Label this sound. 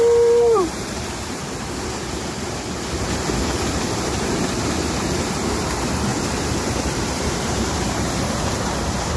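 waterfall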